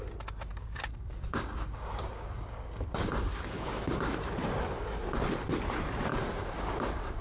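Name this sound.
rifle gunshot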